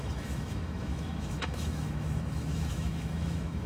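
Low, steady outdoor rumble with a single sharp click about one and a half seconds in.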